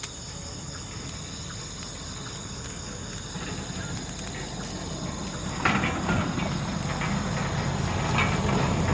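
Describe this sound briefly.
Night insect chorus: crickets trilling steadily at several high pitches at once.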